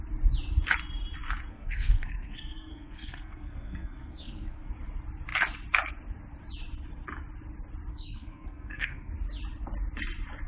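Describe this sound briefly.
Small birds chirping repeatedly with short, quick falling calls, over the rustle and scrape of hands scooping potting soil into a plastic flower pot and pressing it down, with a few louder knocks against the pot.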